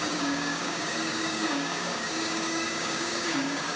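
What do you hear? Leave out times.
Mondial electric blender running continuously, emulsifying eggs, lemon juice, salt and oil into mayonnaise as oil is added little by little, its motor hum wavering slightly in pitch.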